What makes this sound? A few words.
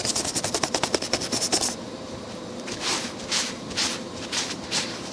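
scrubbing brush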